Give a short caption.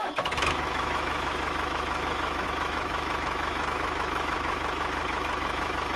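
Tractor engine running steadily.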